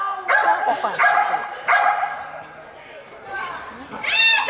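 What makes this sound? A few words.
dog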